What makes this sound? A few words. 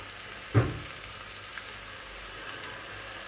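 stirring pot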